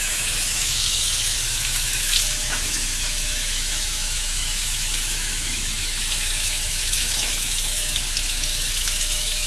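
Garden hose spray nozzle running: a steady hiss of water spraying onto the back of a car and the concrete beneath it.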